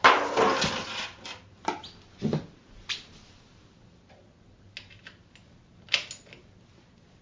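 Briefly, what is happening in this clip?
Disposable aluminium foil drain pans clattering and crinkling as they are pushed into place on a wooden floor.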